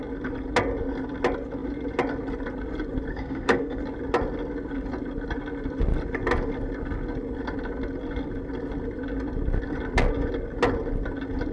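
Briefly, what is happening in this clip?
Bicycle ride noise carried through an action camera's waterproof case mounted on the bike: a steady rolling hum with frequent irregular clacks and bumps as the bike jolts over the pavement.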